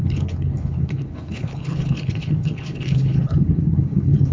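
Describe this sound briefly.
Wooden spoon stirring a thin starch-and-sauce mixture in a ceramic bowl: faint, quick scraping and light clicks of the spoon against the bowl.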